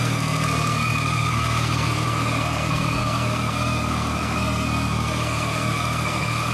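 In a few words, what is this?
motorcycle engine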